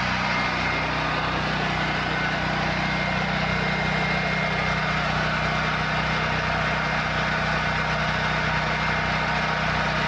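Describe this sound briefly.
Predator 8750 portable generator's 420cc single-cylinder engine running at a steady speed: an even engine hum with a thin steady whine above it.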